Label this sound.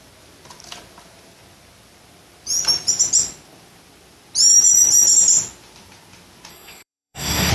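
cowbird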